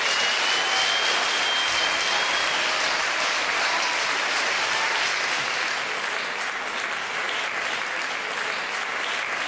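Audience applause: many people clapping steadily, with a single high held tone over it for a few seconds at the start. In the second half the clapping thins and individual claps stand out.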